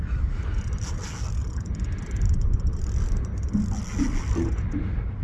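Spinning reel clicking rapidly under load, with a hooked salmon pulling on the bent rod.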